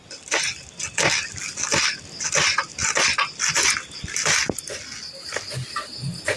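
Kitchen knife chopping fresh spring onion stalks on a wooden board: crisp, even cuts about every 0.6 seconds that thin out after about five seconds. Crickets chirp faintly underneath.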